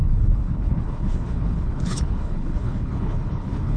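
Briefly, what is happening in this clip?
In-cabin sound of a Kia Rio's 1.2-litre four-cylinder petrol engine and tyre noise while driving.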